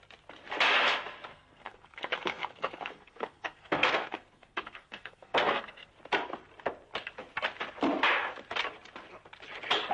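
Fight-scene sounds of a brawl: a run of thuds and knocks from blows and scuffling bodies, with a loud burst about every two seconds.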